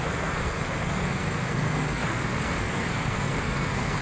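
Steady road traffic, with motorcycles and a van driving past: a continuous mix of engine and tyre noise.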